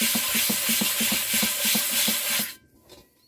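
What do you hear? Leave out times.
Rust being scrubbed off an old cast-iron pot by hand in fast back-and-forth strokes, stopping briefly several times.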